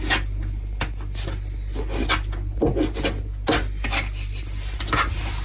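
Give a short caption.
Chef's knife slicing through a raw fish fillet on a plastic cutting board: faint scraping strokes with a few sharper clicks of the blade against the board.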